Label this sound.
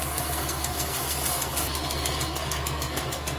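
metal lathe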